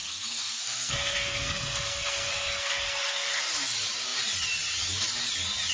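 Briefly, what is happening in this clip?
Corded electric angle grinder with a sanding disc sanding bare wooden boards. Its motor whine wavers up and down in pitch as the disc is pressed into the wood and eased off.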